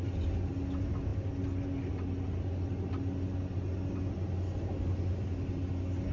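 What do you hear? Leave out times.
Caterpillar 320C excavator's six-cylinder diesel engine running steadily under hydraulic load, heard from the cab: a low hum with a steady tone above it that comes and goes.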